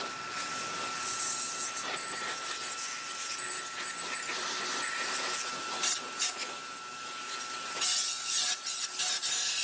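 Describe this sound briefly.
Pressure washer jet hissing and spattering as it hits a scooter's body panels and wheel, with a thin steady whine underneath.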